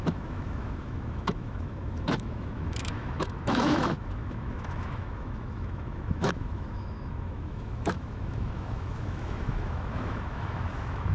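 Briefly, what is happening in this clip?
Harbor Freight winch pulling a car up onto a steel trailer deck: a steady low motor drone, broken by scattered sharp clicks and clanks.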